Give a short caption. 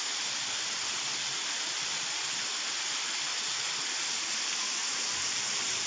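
Water fountain: water falling from under large steel spheres into a shallow pool, a steady rushing splash.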